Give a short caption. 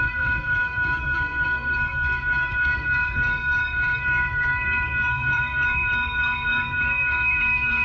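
Grade-crossing warning bell ringing in a steady, fast repeating pulse while the tail of a long intermodal freight train rumbles past.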